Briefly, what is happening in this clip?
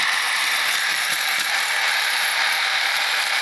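Corded reciprocating saw running steadily, its blade scraping and chipping barnacle shells off a boat's sterndrive lower unit.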